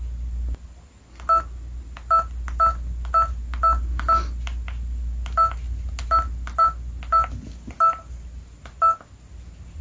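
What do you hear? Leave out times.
LG Wine 3G flip phone's xylophone keypad tones: a short pitched xylophone note sounds for each key pressed.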